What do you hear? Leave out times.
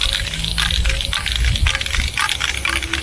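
Aerosol spray can of Flame chrome-silver paint spraying onto a wall in strokes.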